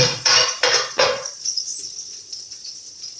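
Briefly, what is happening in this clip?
Margarine sizzling steadily in a hot metal frying pan.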